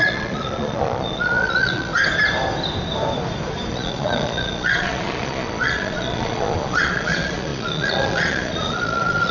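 A dog whining and yelping in short, high-pitched cries, some held briefly, over and over at irregular intervals of about a second.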